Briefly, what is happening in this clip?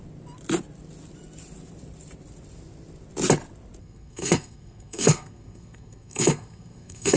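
Cleaver chopping red onion on a wooden cutting board.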